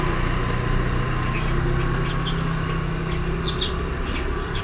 空軍廿二村, North Dist., Hsinchu City - Under the big banyan tree
Under the big banyan tree, Baseball sound, The sound of birds, Binaural recordings, Sony PCM D100+ Soundman OKM II